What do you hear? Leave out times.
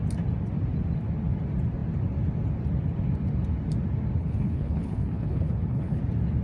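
Jet airliner cabin noise: a steady low rumble of the engines and rushing air, heard from inside the passenger cabin.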